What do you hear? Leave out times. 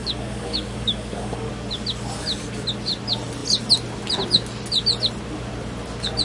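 Week-old chicks peeping.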